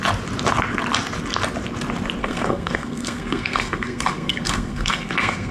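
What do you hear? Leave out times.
American Akita chewing and biting into a cheeseburger close to the microphone. Irregular smacking and clicking mouth noises, with a few louder bites now and then.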